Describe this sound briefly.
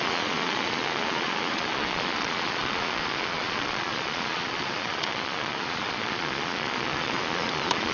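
Steady rushing wash of sea surf breaking on a beach, an even noise that holds at one level throughout.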